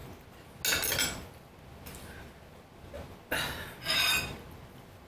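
Metal cutlery clinking against ceramic dishes: a few sharp clinks about a second in, then a longer scraping clatter about four seconds in.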